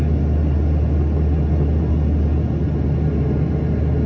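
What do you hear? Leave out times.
Steady jet engine and airflow noise inside the cabin of a Boeing 737-700 in flight, heard from a window seat beside its CFM56-7B turbofan: a loud, even, deep rumble.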